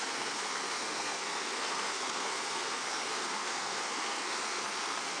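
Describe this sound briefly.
Mountain stream cascading over boulders: a steady, even rush of water that does not change.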